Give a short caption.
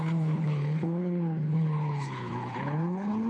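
Suzuki Swift hatchback's engine revving hard through the gears and falling away again and again as it is thrown through a tight slalom course, with tyres squealing at times.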